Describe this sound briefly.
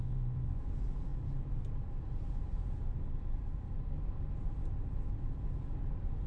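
Car driving at steady speed, heard from inside the cabin: a steady low rumble of road and engine noise.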